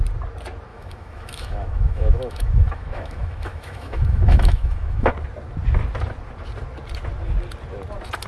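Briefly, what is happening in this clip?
Wind gusting on the microphone in irregular low rumbles, with scattered sharp clicks and knocks from handling a fish held in a metal lip grip.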